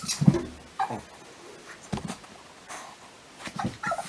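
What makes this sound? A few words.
dog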